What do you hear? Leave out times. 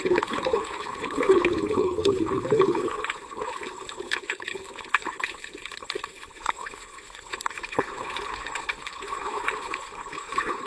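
Seawater moving around a camera held underwater: sloshing and gurgling, with scattered small clicks and crackles throughout.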